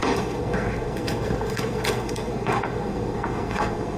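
Paper release sheet on a diamond painting canvas rustling and crinkling in short, scattered crackles as it is handled and lifted off the glue, the sharpest crackle about a quarter second in.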